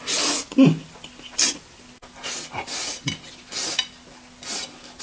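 People eating at a table: a string of short, noisy mouth sounds of eating and breathing, one every half second or so, with light clinks of bowls and chopsticks.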